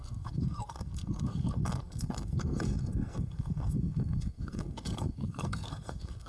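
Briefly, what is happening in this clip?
Close chewing and lip-smacking of a man eating with his fingers, picked up by a clip-on microphone on his shirt.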